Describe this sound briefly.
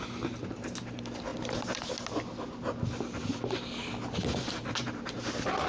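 Samoyed puppy chewing a squeaky rubber toy.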